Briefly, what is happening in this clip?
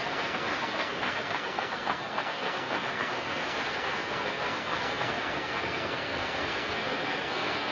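A long string of empty coal hopper cars rolling past up a grade. The wheels give a steady rumble with a clickety-clack over the rail joints.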